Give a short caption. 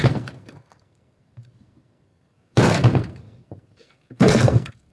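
A box lid being smashed and torn open.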